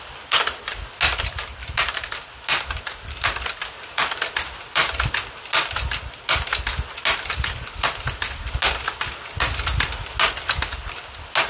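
A steady series of sharp ticks, about one every three-quarters of a second, evenly spaced and alike in strength.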